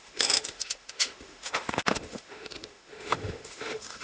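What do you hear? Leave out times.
Irregular metal clicks and knocks from a wrench and its extension bars being handled and refitted while tightening a crankshaft pulley bolt.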